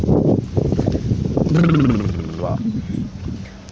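A person's voice laughing and vocalizing without words. Pulsed sound comes in the first second, then one drawn-out sound falling in pitch about two seconds in, fading away near the end.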